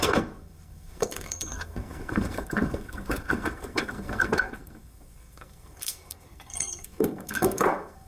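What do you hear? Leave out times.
Hand ratchet clicking in several bursts, with clinks and knocks, as screws are backed out of an old baby stroller.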